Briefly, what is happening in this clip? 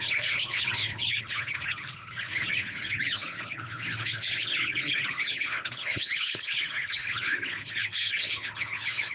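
A flock of budgerigars chirping, with many birds calling over one another without pause in a dense run of quick, high chirps and warbles.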